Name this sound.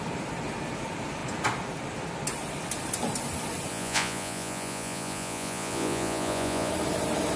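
bag making machine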